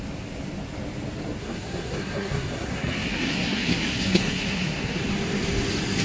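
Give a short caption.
ET2M electric multiple-unit train moving along the platform.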